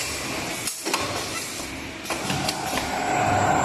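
Automatic wire ring forming and welding machine cycling: a steady whine from the wire-feed rollers, a brief lull about a second in, then the whine building again through the second half, with scattered mechanical clicks.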